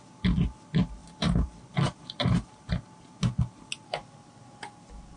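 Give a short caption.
Close-up clicks and scrapes of a metal tool prying old highlighter powder out of a compact's metal pan.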